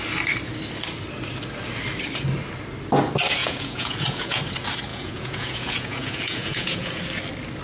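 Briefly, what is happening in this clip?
Light taps, clicks and rustles of painted egg-carton butterflies and pipe cleaners being handled on a tabletop as the pipe cleaners are wrapped and twisted on as bodies. The taps come irregularly.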